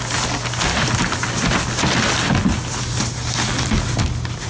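Newspaper bedding rustling and crinkling in irregular scratchy scuffles as a German Shepherd puppy scrambles about on it, over a faint steady low hum.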